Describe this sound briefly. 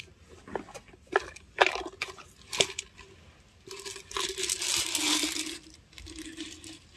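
Small plastic decoden parts clicking and tapping as they are handled and dropped into a small clear plastic container.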